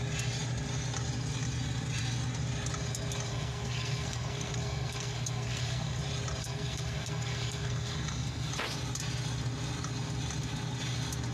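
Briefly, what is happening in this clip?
Coffee beans tumbling and ticking inside a turbo-oven-heated drum roaster.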